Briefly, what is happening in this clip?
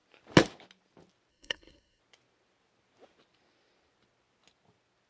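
Plastic fidget spinner handled with light clicks.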